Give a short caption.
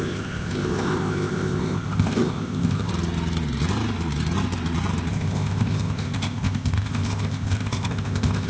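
Engine of a custom drag motorcycle with a huge tractor-tire rear wheel, running and revved up and down over and over, with a few quick drops in pitch.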